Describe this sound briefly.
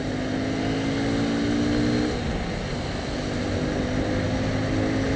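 Motorcycle engine running under way.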